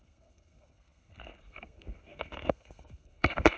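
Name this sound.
cooking pot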